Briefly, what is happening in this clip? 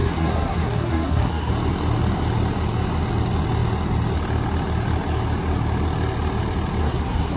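Swaraj 855 tractor's diesel engine running steadily under load, driving a straw reaper off its power take-off, with the reaper's machinery running along with it.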